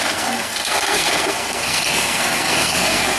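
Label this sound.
SUV engine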